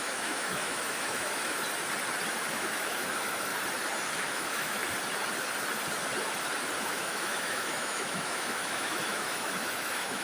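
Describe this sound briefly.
Steady rush of a stream flowing over rocks, an even, unbroken sound of running water.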